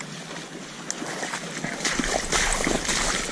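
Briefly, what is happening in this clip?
A retriever splashing through shallow marsh water on a retrieve.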